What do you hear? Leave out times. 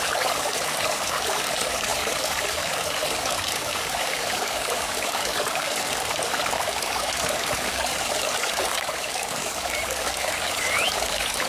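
Pump-fed water trickling steadily over stones into a garden pond, a light continuous splashing at low flow.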